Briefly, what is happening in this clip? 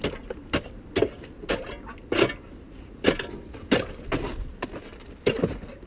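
Ice being broken up in the animals' frozen water container.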